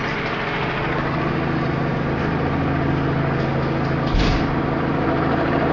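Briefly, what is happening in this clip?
Helicopter flying overhead.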